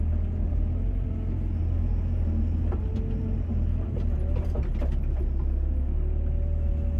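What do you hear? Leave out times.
Doosan DX55 mini excavator working from the cab: the diesel engine runs steadily under load while the hydraulics whine, rising and falling in pitch as the boom and bucket move soil back into a trench. A few sharp clicks are heard now and then.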